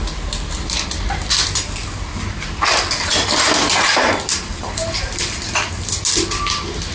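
Wood fire in a chulha crackling, with scattered sharp pops and clicks. A longer rustling scrape comes about halfway through.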